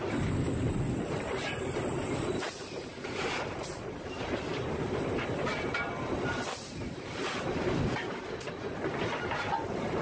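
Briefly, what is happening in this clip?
Southern Railway 2-8-0 consolidation steam locomotive #630 running under way: rapid, even exhaust chuffs with steam hiss and rail clatter.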